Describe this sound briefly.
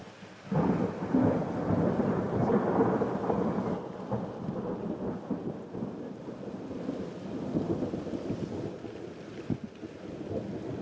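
Thunder rumbling in two long peals over falling rain.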